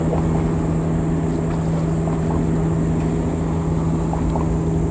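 Steady mechanical hum, a low drone with a faint high whine above it, holding unchanged throughout.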